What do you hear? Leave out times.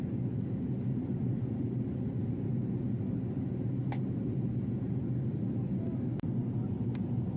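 Steady drone of a jet airliner's engines and airflow heard inside the passenger cabin.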